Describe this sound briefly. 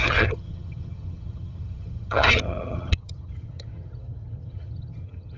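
Necrophonic ghost-box app sounding through a phone's speaker: a steady low hum with three short, echoing voice-like fragments.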